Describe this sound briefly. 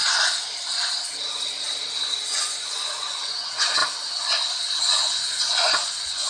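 Bosch 140-bar electric pressure washer spraying a high-pressure jet onto a slate slab, set to its maximum pressure. A steady hiss of spray is heard with the pump motor's hum underneath, broken by frequent short, sharp spatters.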